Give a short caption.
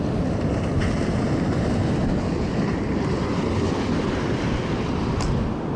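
Ocean surf washing in over a rocky shore, with wind rumbling on the microphone.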